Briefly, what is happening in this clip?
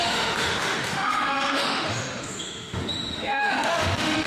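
Basketball game sounds in a large echoing gym: sneakers squeaking in short high chirps on the hardwood floor, a basketball bouncing, and players' voices calling out.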